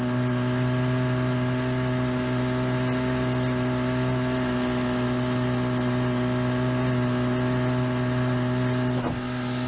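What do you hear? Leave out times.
Mercury Mark 28 two-stroke outboard driving a small hydroplane: the engine runs at a lower speed.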